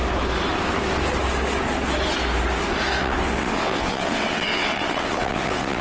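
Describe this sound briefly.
A cloth duster wiping marker writing off a whiteboard: a faint, continuous rubbing made of repeated sweeping strokes.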